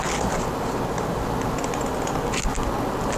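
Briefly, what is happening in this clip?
A handful of separate computer keyboard key presses and clicks, spaced irregularly over a faint steady background hiss.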